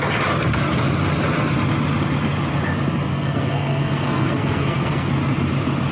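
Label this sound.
excavator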